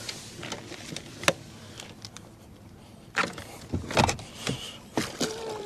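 Bow-mounted trolling motor being swung down from its stowed position into the water, with clicks and knocks of the mount and deck gear. A cluster of louder clunks comes about three to four and a half seconds in.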